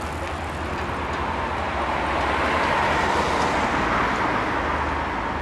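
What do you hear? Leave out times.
Street traffic: vehicles pass one after another, three swelling and fading past over a steady low rumble.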